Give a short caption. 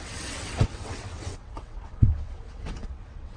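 Mattress and bedding being handled and set onto a wooden bed platform: fabric rustling with two soft thumps.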